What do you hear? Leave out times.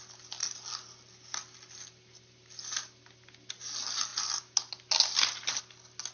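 Hands handling a fabric wallet and its metal chain strap: intermittent rustling and scraping.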